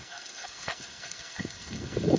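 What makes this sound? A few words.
dog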